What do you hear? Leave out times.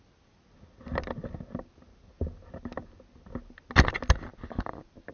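Handling noise from a hand-held action camera: irregular knocks, scrapes and fingers rubbing on the case.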